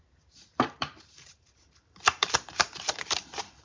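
Tarot cards being handled: a single sharp click about a second in, then a quick run of card snaps and flicks as a card is drawn off the deck and laid down on the spread.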